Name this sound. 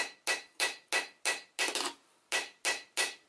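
hammer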